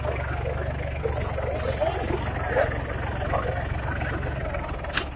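John Deere 5310 diesel tractor engine running steadily with a turbocharger fault, its sound dying away about five seconds in. Crowd voices call out over it.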